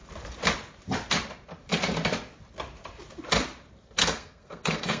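A dog moving about near a door, its claws making an irregular run of short scratchy clicks and rustles, roughly one every half second to second.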